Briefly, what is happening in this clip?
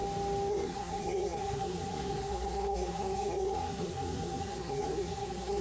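Hand-held singing bowl being rimmed, giving a faint steady ringing tone with a fainter higher overtone above it; the main tone swells and fades in a slow, uneven pulse.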